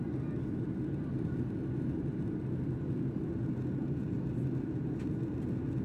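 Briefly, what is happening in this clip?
Steady, loud cabin drone inside a Boeing 737-800 in descent: a low hum from its CFM56 engines under the rush of air past the fuselage, with a faint steady high whine.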